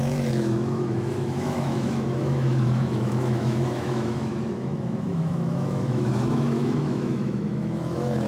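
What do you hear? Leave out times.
Dirt-track stock car engines running hard around the oval, the pitch rising and falling as the cars accelerate down the straights and back off into the turns, with several louder swells as cars pass close by.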